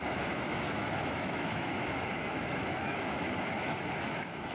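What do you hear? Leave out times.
Water rushing through the open spillway gates of a dam and churning in the river below: a loud, steady rush.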